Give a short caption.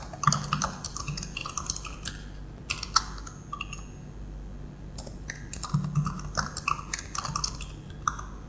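Computer keyboard typing out a command: irregular runs of faint keystroke clicks.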